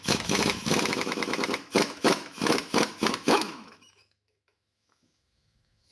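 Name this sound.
impact wrench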